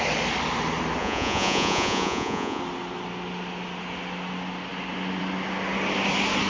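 Road traffic: cars passing by, swelling and fading about three times, over the steady hum of a car engine idling.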